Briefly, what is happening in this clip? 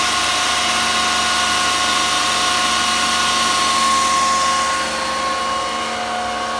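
Antminer S9 Bitcoin miner's cooling fans running at full speed, blowing through a fan shroud into an anemometer: a steady whine with several held tones over a rush of air.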